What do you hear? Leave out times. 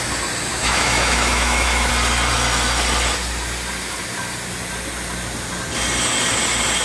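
Automatic screw and foam washer assembly machine running, its vibratory bowl feeder and rotary assembly head giving a steady low hum under a dense clatter of small clicks.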